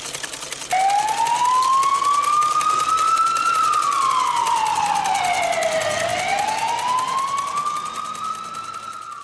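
Emergency-vehicle siren in a slow wail: it starts abruptly about half a second in, rises, falls and rises again over several seconds, then fades out near the end.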